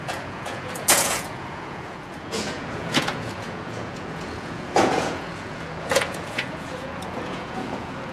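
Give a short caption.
Irregular sharp metallic knocks and clanks of a knife blade against metal skewers as grilled chicken is stripped off them, with pieces dropped into a large aluminium pot. About a dozen knocks.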